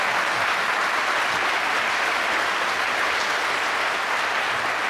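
An audience applauding steadily at the end of a talk.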